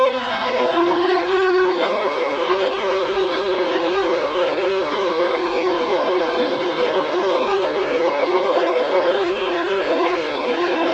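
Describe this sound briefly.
Desktop CNC router running: the Kress spindle motor spins at a steady high speed while the axes move and the bit cuts a pattern into laminated chipboard.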